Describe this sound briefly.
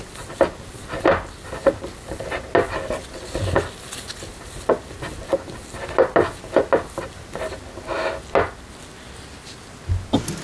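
A spatula scrapes and taps against a glass mixing bowl as stiff cookie dough is mashed together, with scattered sharp clicks.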